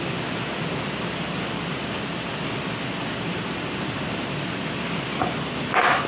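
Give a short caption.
Steady low hiss of room tone with a few scattered light clicks and taps from hands handling jumper wires on a breadboard.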